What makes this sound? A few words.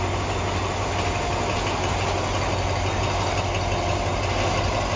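diesel locomotive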